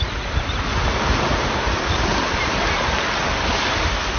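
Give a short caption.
Small waves breaking and washing up over the sand at the shoreline in a steady, swelling hiss, with wind rumbling on the microphone.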